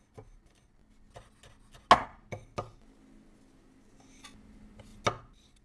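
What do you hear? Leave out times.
Knife chopping fruit into small dice on a wooden cutting board, with clinks of metal bowls and utensils.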